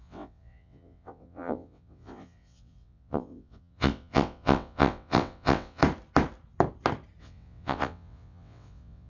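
Wooden mallet striking a metal grommet-setting tool to set a grommet through fabric: a single tap, then a run of about ten even strikes at roughly three a second, and a quick double strike near the end. Light clicks of grommet parts being handled come before the strikes.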